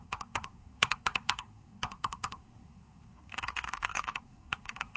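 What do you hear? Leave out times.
Typing on a TM680 hot-swap mechanical keyboard fitted with lubed Gateron milky yellow linear switches.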